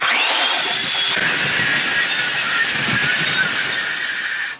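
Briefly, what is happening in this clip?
A few knocks of wood being handled.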